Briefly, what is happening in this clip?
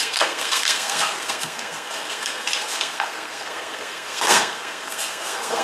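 A scatter of short knocks and clicks over a steady background hiss.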